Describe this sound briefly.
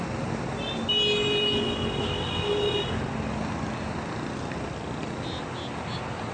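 Road traffic passing below a pedestrian footbridge.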